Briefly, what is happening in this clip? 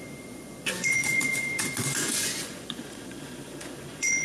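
Laptop keyboard keys and trackpad clicking under typing fingers.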